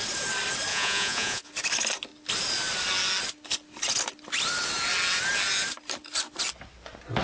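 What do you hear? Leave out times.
Cordless drill driving screws into the wooden birdhouse base from the side.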